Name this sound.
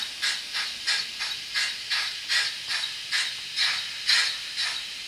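model locomotive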